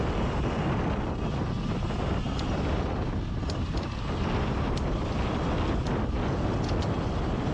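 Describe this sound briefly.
Steady wind noise buffeting the microphone, with the rumble of tyres rolling over a loose, rocky dirt trail, as an electric dirt bike rides along.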